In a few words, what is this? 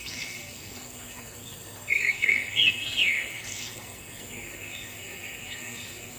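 bird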